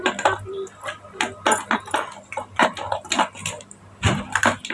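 Close-miked crunching of hard white sticks being bitten and chewed: an irregular run of short, crisp cracks, the sharpest about three seconds in and again near four and a half seconds.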